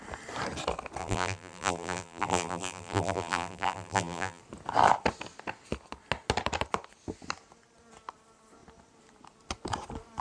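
A long spoon stirring rehydrated freeze-dried beef and pasta inside its plastic meal pouch: irregular scrapes, rustles and crinkles of the pouch. The stirring pauses about eight seconds in, when a faint buzz is heard, then resumes.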